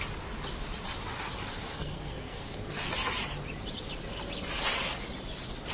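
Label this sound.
rustling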